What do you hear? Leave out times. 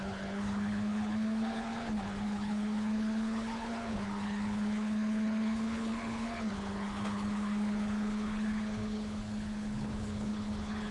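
Chevrolet BTCC touring car's engine heard from inside the cockpit, pulling hard under full throttle. The engine note climbs.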